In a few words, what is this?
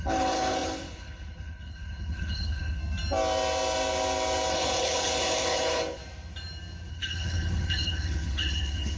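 train horn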